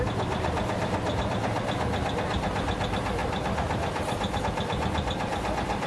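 Vintage tractor engine running with a rapid, even knocking beat as it tows a flower float past at close range.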